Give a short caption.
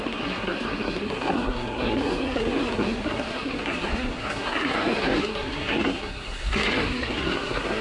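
Nukeproof Megawatt electric mountain bike rolling down a dirt and gravel trail.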